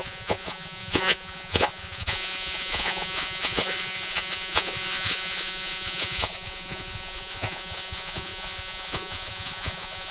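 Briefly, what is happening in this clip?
Food sizzling and frying in a clay pot while it is stirred with a wooden spoon, which scrapes and knocks against the pot.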